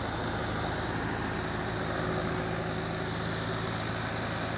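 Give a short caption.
Ace 6565 V2 tractor's diesel engine running steadily under load, driving a threshing machine whose drum whirs as straw is fed in and chaff blows out. A loud, continuous machine noise with a steady low hum.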